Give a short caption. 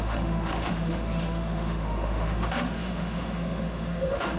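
JCB backhoe loader's diesel engine running steadily as the backhoe digs and tips soil. A few sharp knocks of the bucket and falling clods come through.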